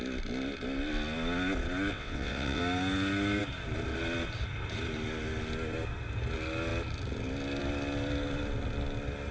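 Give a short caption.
Dirt bike engine running under way on a rough trail, its pitch rising and falling again and again as the throttle opens and closes.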